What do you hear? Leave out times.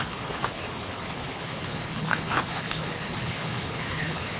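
Woodland ambience: a steady background hush with a faint low hum, broken by scattered short bird chirps and a few brief high whistled bird calls.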